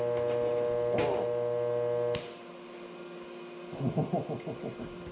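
Vulcan Commander 225 transformer stick welder on AC: the arc burns with a steady, loud buzz for about two and a half seconds, then cuts off suddenly as the arc goes out. This is the distinctive AC buzz of a transformer buzz box; the arc is hard to strike and hold on AC. Afterwards the machine's quieter hum carries on.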